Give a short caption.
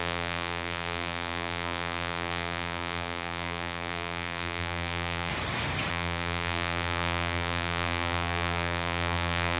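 Steady rain falling, an even hiss, with a low rumble coming and going underneath.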